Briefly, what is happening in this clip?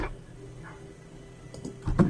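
Computer keyboard typed on in short bursts of rapid keystrokes.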